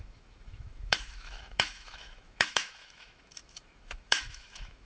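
Dry stalks of a tall grain field snapping and rustling against the camera as it is pushed through them: five sharp snaps in about three and a half seconds, with brushing in between.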